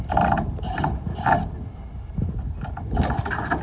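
Cordless drill backing screws out of a plywood panel in short runs: three quick bursts in the first second and a half, then a longer run near the end.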